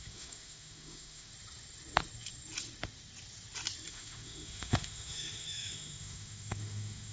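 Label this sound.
bird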